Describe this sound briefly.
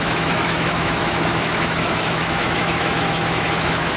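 Hasatsan H2050 vacuum hazelnut harvester running while it picks up through three suction hoses.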